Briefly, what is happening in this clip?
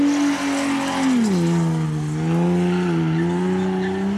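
Holden VT Commodore's 3.8-litre V6 held at high revs during a burnout, rear tyres spinning and screeching against the pad.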